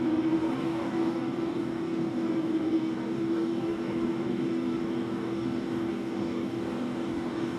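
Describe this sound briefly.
Diesel engine of a KiHa 40 railcar, heard from the seat directly above it, running under the floor with steady running noise.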